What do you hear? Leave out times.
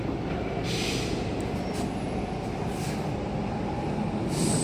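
Inside a Hong Kong MTR K-train carriage.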